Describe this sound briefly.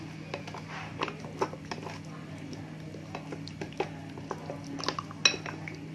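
Wooden chopsticks stirring chicken wings in beaten egg and tapioca starch in a glass bowl, with irregular clicks and taps of the chopsticks against the glass. A steady low hum runs underneath.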